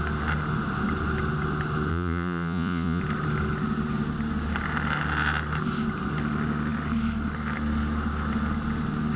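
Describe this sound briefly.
Light aircraft's piston engine and propeller running steadily in flight, a loud even drone heard from inside the cockpit.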